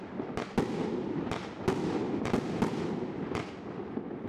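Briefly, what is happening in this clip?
A 100-shot 30 mm consumer fireworks cake (Evolution Fireworks Rambam 3.0) firing a continuous barrage.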